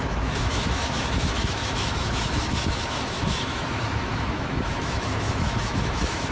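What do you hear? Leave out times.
Hand sanding block rubbed back and forth over a primed repair patch on a car bumper, wet-sanding with water sprayed on as lubricant: a steady scrubbing of closely repeated strokes.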